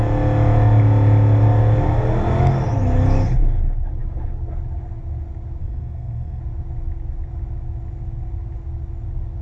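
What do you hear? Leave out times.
Drag car's engine idling with a steady rumble.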